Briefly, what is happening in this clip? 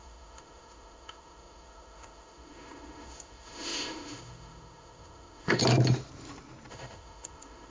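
Small metal tools and parts being handled: a few light clicks.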